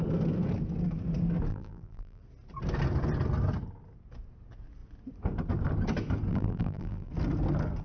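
A refrigerator being shoved and dragged over the ground in four rough scraping pushes, each one to two seconds long.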